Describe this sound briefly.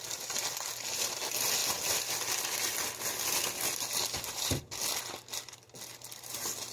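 Plastic bags and paper wrapping crinkling and rustling as they are handled, almost without pause, with a few brief lulls.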